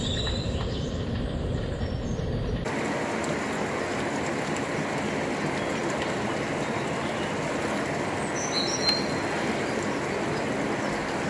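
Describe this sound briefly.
Steady rush of a flowing river, with small birds chirping now and then.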